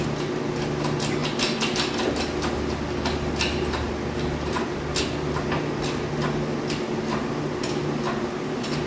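Irregular sharp ticks and clicks, several a second, from the metal of a car body and the hoist chain as the car's front end is let down on a hydraulic engine hoist, over a steady low hum.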